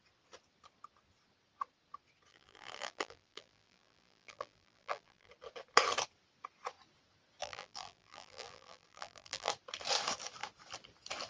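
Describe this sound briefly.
Hands unboxing a small die-cast toy car: scattered clicks and taps of the cardboard box flaps.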